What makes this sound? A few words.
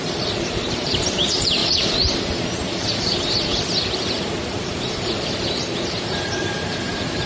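bird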